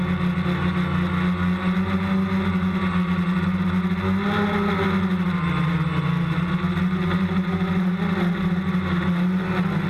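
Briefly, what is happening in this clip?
A multicopter's motors and propellers give a steady, loud buzzing hum.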